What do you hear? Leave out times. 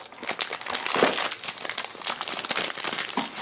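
Silver foil blind-box bag crinkling as it is handled and pulled open by hand.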